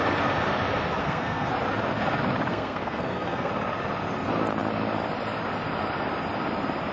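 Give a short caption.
Sikorsky S-64 Skycrane firefighting helicopter flying low overhead, a steady rotor and turbine noise.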